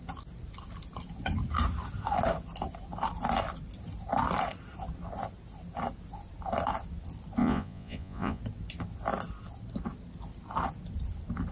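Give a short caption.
Close-miked ASMR biting and chewing of soaked natural white chalk.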